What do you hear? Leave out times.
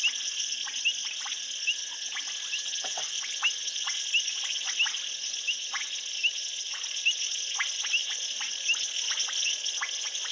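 Night chorus of insects and frogs.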